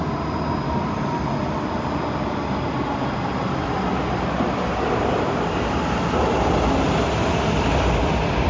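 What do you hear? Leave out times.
Kawasaki–CRRC Qingdao Sifang CT251 metro train pulling into an underground station, heard through the platform screen doors. A rumble builds.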